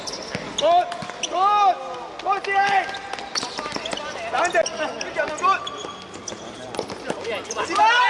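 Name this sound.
referee whistle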